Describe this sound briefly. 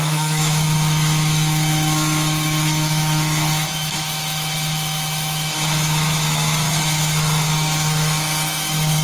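CNC2418 desktop router engraving a copper-clad PCB with a 0.2 mm V-bit: the spindle motor runs with a steady hum while the cutter is driven through the traces.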